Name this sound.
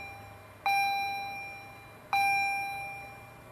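crossing bell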